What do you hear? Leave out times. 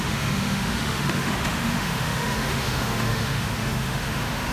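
Steady road-traffic noise with a low engine hum underneath.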